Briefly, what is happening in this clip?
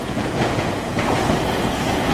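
Nankai Rapi:t limited express electric train pulling in and braking, its motor whine falling slowly in pitch as it slows.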